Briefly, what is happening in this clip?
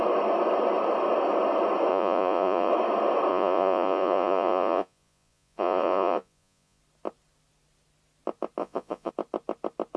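Loud static hiss from a 1981 Binatone Breakerphone FM CB radio, cutting out and coming back several times as the set is switched over.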